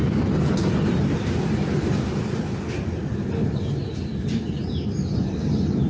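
Outdoor ambience: a steady low rumble with a few faint bird chirps in the second half.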